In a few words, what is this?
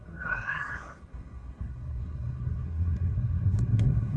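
cat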